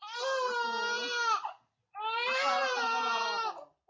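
Newborn baby crying: two long wails, each about a second and a half, with a short breath between them.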